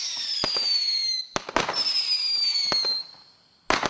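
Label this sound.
firework cake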